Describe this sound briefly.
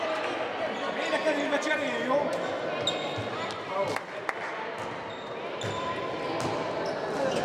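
A handball being bounced on a wooden sports-hall floor during play, mixed with players' shouted calls, all echoing in the large hall.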